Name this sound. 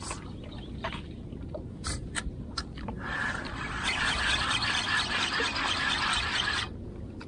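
fishing reel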